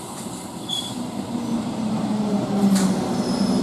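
Conventional electric multiple unit (EMU) local train pulling into the station right alongside, with a steady low hum and rumble that grows louder about halfway through as the coaches come past.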